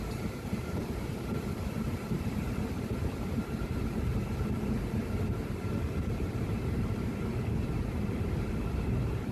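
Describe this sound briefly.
Train running along the track: a steady low rumble of wheels on rails, with a faint steady high tone above it.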